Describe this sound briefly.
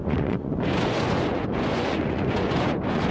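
Wind buffeting the camera's microphone: a loud, continuous rushing rumble with a few brief lulls.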